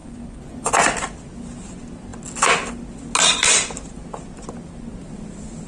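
Crinkle-cut potato cutter's wavy metal blade chopping through potato and knocking on a cutting board: several short, sharp chops, the last two close together about three and a half seconds in.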